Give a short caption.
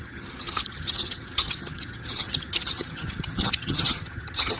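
Footsteps crunching through dry fallen leaves and grass.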